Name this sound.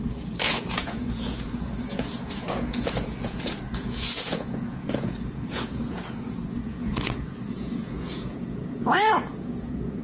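cat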